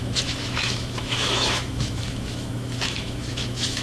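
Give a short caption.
Soft, scattered rustles and crinkles of crepe paper being folded and pressed by hand onto foam board.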